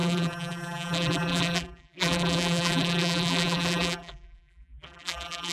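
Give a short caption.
Cordless drill boring through a wooden 6x6 post with a long bit, running steadily under load in several long runs with brief stops.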